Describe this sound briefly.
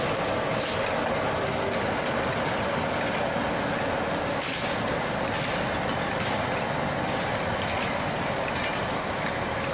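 Class 47 diesel-electric locomotive, a Sulzer V12, running steadily as it hauls a Pullman coach away, with occasional sharp wheel clicks over rail joints and points.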